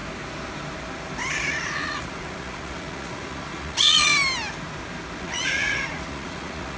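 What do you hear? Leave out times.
Young kitten meowing again and again: about nine high, short meows.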